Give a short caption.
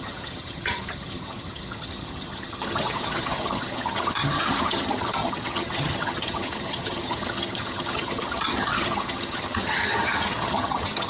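A metal spatula stirs and scrapes through thick, simmering stew sauce in a wok, clinking sharply against the pan now and then, over a steady low sizzle and bubbling.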